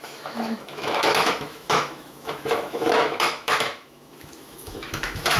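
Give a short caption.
Plastic toy dump truck knocking and rolling on a tile floor.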